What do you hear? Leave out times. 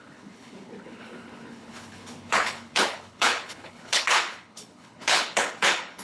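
Bubble wrap being stomped on by children, popping.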